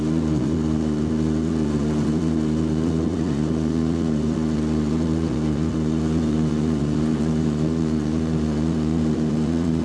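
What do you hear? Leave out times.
Motorboat engine running steadily at cruising pace.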